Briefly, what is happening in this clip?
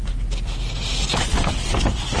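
Paper instruction booklet being handled.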